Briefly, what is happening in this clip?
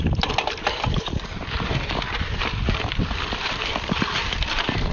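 Rigid Canyon Grail gravel bike climbing a rutted dirt singletrack, its tyres crunching and scrabbling over loose dirt and rock while the bike rattles over the bumps.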